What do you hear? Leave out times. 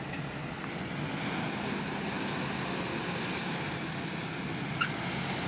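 Nissan Xterra's engine running at low, steady revs as it crawls over rocks.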